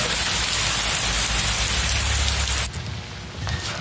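Heavy rain falling, a dense steady hiss with a low rumble underneath, that cuts off suddenly about three seconds in, leaving quieter room tone.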